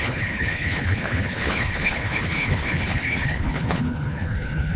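Electric motor and gearbox of a 1/12-scale MN99 Defender RC crawler whining, the pitch wavering as it works over rocks. A sharp click about four seconds in, after which the whine holds a steadier pitch.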